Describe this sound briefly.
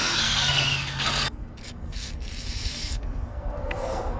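Cordless drill boring through the steel jack post in two spells.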